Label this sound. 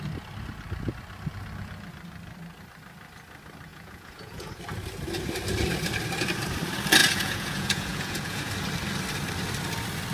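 tractor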